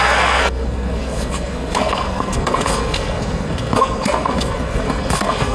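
Crowd noise that cuts off abruptly about half a second in, then the sharp knocks of a tennis ball struck by rackets and bouncing on a hard court during a point, one to two seconds apart.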